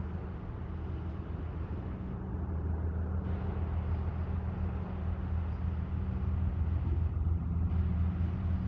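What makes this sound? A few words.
diesel locomotive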